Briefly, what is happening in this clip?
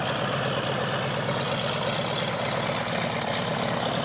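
A 1952 Cessna 195's Jacobs seven-cylinder radial engine idling steadily, with its propeller turning.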